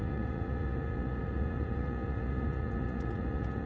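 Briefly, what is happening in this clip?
Jet airliner in flight, heard from inside the cabin: a steady deep rumble of engine and air noise with a steady multi-tone hum from the wing-mounted turbofan engine.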